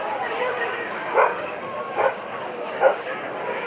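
A dog barking three times, short single barks a little under a second apart, over background voices.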